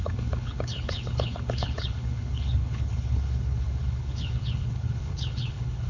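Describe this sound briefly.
Birds calling in the background.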